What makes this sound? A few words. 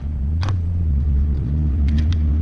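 rumble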